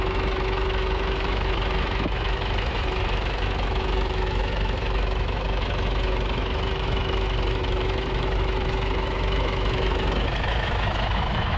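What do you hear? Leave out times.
1938 Fordson Model N's 4.4-litre four-cylinder TVO engine running steadily while the tractor pulls a two-furrow trailed plough.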